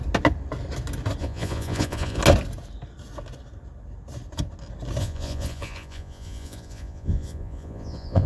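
Plastic trim on a dash-top gauge pod being pried apart with a plastic trim removal tool: scraping and clicking plastic, with one loud sharp snap about two seconds in as a clip lets go.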